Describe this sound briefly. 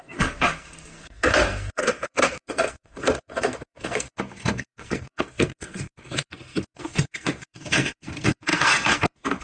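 Bottles and cans being set down on a refrigerator's plastic shelves and door bins, a quick run of knocks and clunks.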